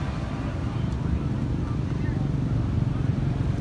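Low, steady rumble of a motor vehicle engine running nearby.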